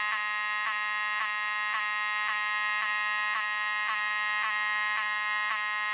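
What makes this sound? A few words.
fire alarm horn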